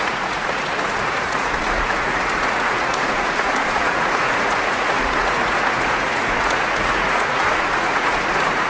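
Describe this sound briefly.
Concert audience applauding.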